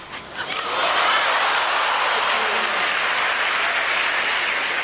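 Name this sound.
tennis ball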